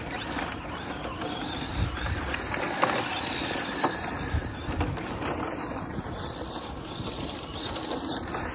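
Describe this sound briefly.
ARRMA Mojave 4S RC desert truck's brushless electric motor whining up and down with the throttle as it slides on loose dirt, its tyres spinning and spraying dirt, with a few sharp knocks along the way.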